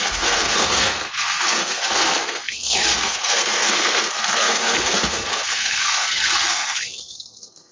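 Thin blue plastic garment wrapping crinkling and rustling as a shirt is unwrapped from it and handled. It dies away near the end.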